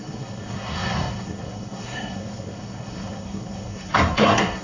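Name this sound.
knock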